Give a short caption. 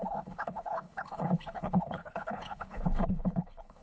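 Chukar partridge calling.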